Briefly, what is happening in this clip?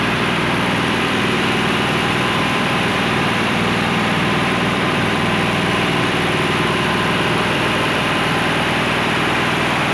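New engine running loud and steady under load on a dynamometer, during its break-in run at about 80% load.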